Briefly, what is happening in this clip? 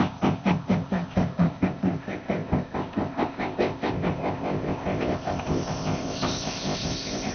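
GWR Modified Hall 4-6-0 steam locomotive 6960 Raveningham Hall working a train away from the station, its exhaust beats quickening from slow chuffs to a fast, even rhythm as it gathers speed and draws closer.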